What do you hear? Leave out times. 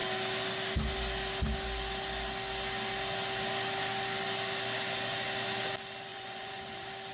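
Vacuum motor for a CNC router's vacuum hold-down fixture switching on. It spins up with a rising whine and settles into a steady rushing run.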